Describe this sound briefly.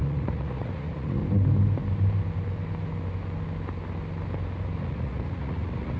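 Orchestral film score of low, sombre sustained notes over the steady hiss of an old optical soundtrack.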